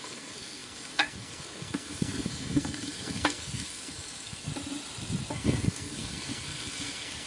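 Long wooden spoon stirring in a large aluminium cooking pot: irregular scraping and knocking against the pot, with a couple of sharper clicks.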